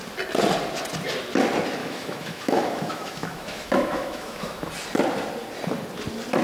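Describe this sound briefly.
A long touchtennis rally.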